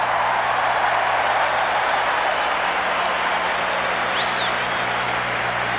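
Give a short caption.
Audience applause.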